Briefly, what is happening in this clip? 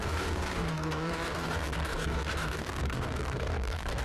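Junior X30 kart's IAME 125cc two-stroke engine heard from an onboard camera, with a heavy rushing noise on the microphone.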